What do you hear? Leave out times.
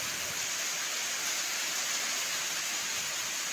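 Heavy downpour as a steady, loud hiss: rain beating on a corrugated roof overhead and streaming off its edge.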